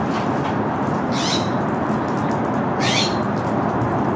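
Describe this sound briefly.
Anna's hummingbird giving sharp, high chip calls.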